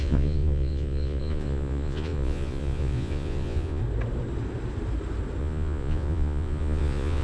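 Wind buffeting the microphone while moving at speed along a paved path: a steady, dense low rumble.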